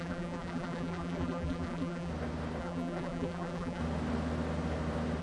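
Casablanca Delta II five-blade ceiling fan running at speed: a steady motor hum over an even rush of air noise.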